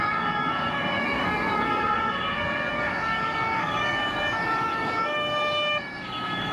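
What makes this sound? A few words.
siren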